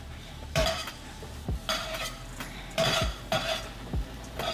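Metal spatula scraping and clanking against a stainless steel frying pan while stirring ground turkey and spice, about five strokes, each with a short metallic ring.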